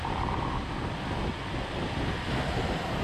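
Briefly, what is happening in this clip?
Steady road and wind rumble from a moving vehicle.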